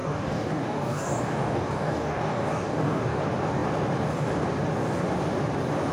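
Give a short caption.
Moscow metro 81-717/714 'Nomernoy' train running at speed, heard from inside the car by the door.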